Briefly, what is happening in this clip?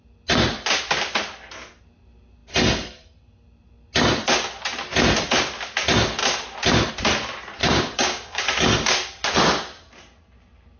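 Valken M17 magazine-fed paintball marker firing single semi-auto shots on compressed air, each a sharp pop.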